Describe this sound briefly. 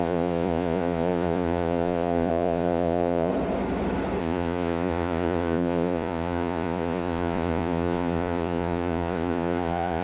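Tokyo Metro 08000-series subway car running along the line, heard at the gangway between cars: a steady, loud rumble of wheels and running gear.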